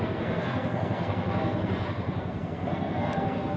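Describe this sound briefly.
Boeing CH-47 Chinook tandem-rotor helicopter flying overhead: a steady, rapid, low beat of rotor blades.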